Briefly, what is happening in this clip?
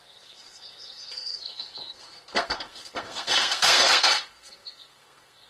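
Galvanized steel trash-can lid rattling and clanking in two loud bursts as a squirrel works it loose and off the can. Small birds chirp in short repeated runs behind it.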